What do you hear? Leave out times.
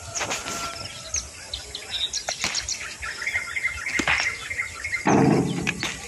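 Several short bursts of rustling and brushing as leafy chili plant stems are pushed through and handled, with occasional faint bird chirps between them.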